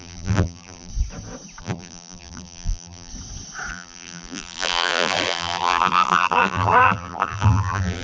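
Water splashing as a hooked giant snakehead thrashes at the surface and is scooped into a landing net. Scattered small splashes and knocks come first, then louder, continuous splashing from about halfway through.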